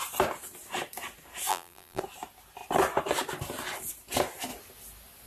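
A kpop CD album's cardboard box and printed paper inserts being handled: a series of short knocks and papery rustles, with a longer rustle of paper about two and a half seconds in.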